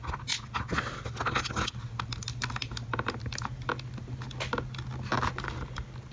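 Plastic case of a power bank being pried apart at its snap-fit seam with a thin metal blade: irregular small clicks, creaks and crackles as the plastic flexes and the clips give, over a steady low hum.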